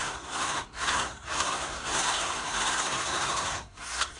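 Power drill boring into a wooden board with a standard spade bit. It runs in a few short trigger pulses, then a steady run of about two seconds, and stops near the end.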